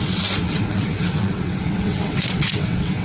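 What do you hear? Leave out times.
Masking tape being peeled off a ski in several short rips, with crinkling of the loose tape, over a steady low hum.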